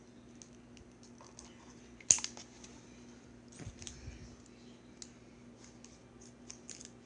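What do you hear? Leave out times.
Scissors cutting out small shapes.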